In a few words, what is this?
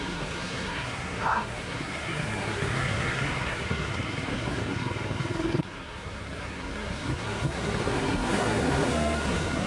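engine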